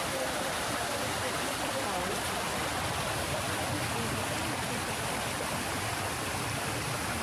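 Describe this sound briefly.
Steady rushing of water from the garden's ornamental pool fountains.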